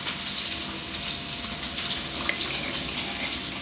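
A spoon scraping freshly ground shallot-and-garlic paste off a stone mortar (cobek), with a few light scrapes and a sharp click about two seconds in, over a steady crackling hiss.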